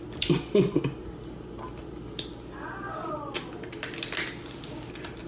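Snow crab legs being picked apart and eaten close to the microphone: scattered sharp clicks and cracks of shell, with soft squishy mouth sounds. The clicks come in a cluster about a second in and again through the middle.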